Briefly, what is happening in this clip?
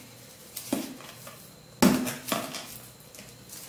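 A series of knocks and clatters of objects handled on a concrete shop floor, with a plastic bottle of wood glue picked up and set back down.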